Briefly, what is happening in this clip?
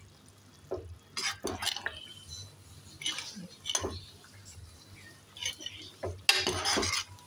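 Steel ladle stirring a pot of simmering chickpea curry, with irregular scrapes and clinks of metal against the non-stick pot.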